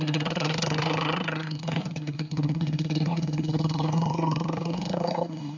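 Motorbike engine running and being revved up and down, over its steady low hum.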